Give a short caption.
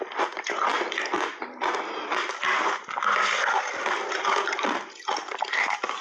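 Crunchy shaved ice coated in milk powder being chewed in big mouthfuls close to the microphone.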